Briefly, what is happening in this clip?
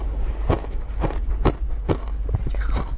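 Shaved ice being crunched between the teeth, picked up close by a clip-on microphone, with a metal spoon scooping through the ice.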